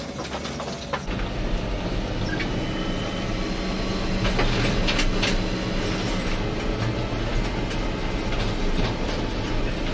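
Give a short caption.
Potato receiving hopper and conveyors running, a steady mechanical hum with potatoes knocking and tumbling.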